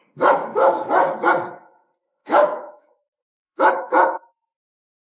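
A dog barking: a quick run of four loud barks, a single bark, then two more barks close together.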